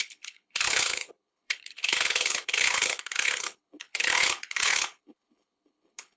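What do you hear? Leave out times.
Small magnetic balls clicking sharply as they snap together one at a time.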